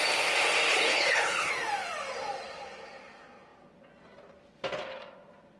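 Bosch miter saw running and cutting through a cedar board at an angle, then the blade spinning down after the trigger is released, its whine falling in pitch for about two seconds. A single knock comes near the end.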